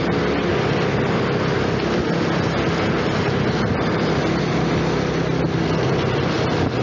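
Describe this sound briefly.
Yamaha 115 cc single-cylinder four-stroke scooter engine running while riding, its pitch stepping up and down with the throttle, over the hiss of tyres on a wet road.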